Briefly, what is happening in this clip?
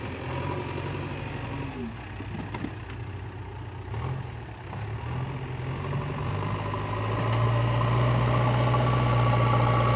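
Diesel engines of a JCB 3DX backhoe loader and a Swaraj 735 FE tractor running steadily, louder and quieter by turns.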